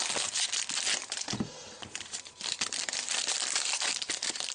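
Foil trading-card pack wrappers crinkling as they are handled and torn open by hand, with a quieter lull about two seconds in.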